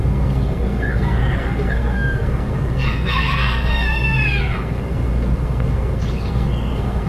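A rooster crowing: one long crow, a little under two seconds, starting about three seconds in and falling in pitch at the end, with fainter shorter calls before it.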